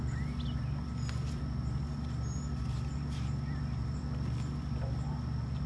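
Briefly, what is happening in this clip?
Outdoor ambience: a steady low hum with a thin, faint high insect drone over it, a few short bird chirps and a few faint clicks.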